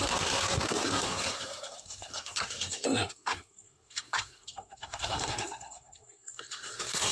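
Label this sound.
pigeon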